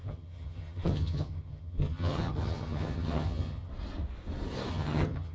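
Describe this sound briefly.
A large wooden board being handled and stood up: several knocks as it bumps about.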